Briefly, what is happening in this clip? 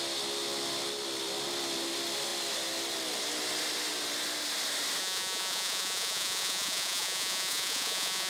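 Supercharged engine of a two-wheel-drive pulling truck at full throttle under load.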